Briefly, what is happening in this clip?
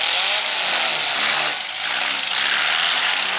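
Several four-cylinder compact demolition derby cars running at high throttle with their wheels spinning in the dirt, a loud, continuous mass of engine noise.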